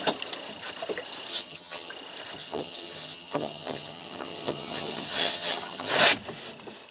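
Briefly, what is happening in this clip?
A kayak being paddled and worked through shallow water: irregular paddle splashes, knocks and scrapes.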